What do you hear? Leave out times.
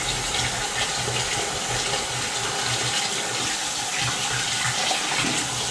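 Kitchen tap running steadily, its stream splashing over a baitcasting reel held in the hands and into the sink as the salt water is rinsed off the reel.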